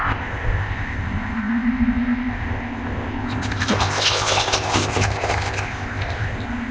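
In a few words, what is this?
fish splash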